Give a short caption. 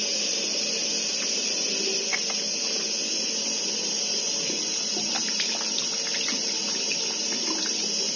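Tap water running steadily into a washbasin as soaped silicone earplugs are rinsed between the fingers under the stream.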